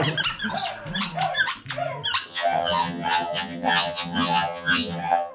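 Dog's squeaky toy squeaked over and over as the dog chews it, short rising-and-falling squeaks about two or three a second, loud.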